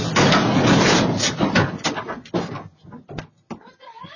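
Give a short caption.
A pickup truck rolling back into a wooden porch: a loud crash of its load of lumber breaking through the porch railing.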